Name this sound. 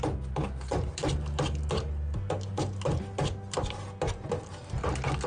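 whisk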